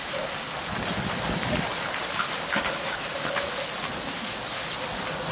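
Hoofbeats of a grey Andalusian horse moving over the sand footing of a riding arena.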